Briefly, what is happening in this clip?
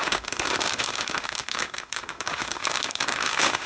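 White plastic mailer and plastic wrapping crinkling and tearing as the mailer is ripped open and the wrapped item pulled out, with many sharp crackles.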